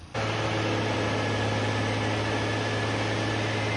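Diesel engine of a container handler running loudly as a container is set onto the truck trailer's fittings. It is a steady low hum that starts abruptly a moment in, and a thin high whine joins near the end.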